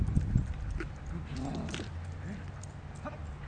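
A dog giving a few short whines over a steady low rumble, with a few light clicks.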